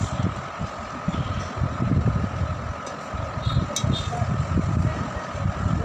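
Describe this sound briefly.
Soft scraping and thudding of cooked biryani rice being scooped onto a steel plate and worked by hand, irregular and uneven, over a steady high hum.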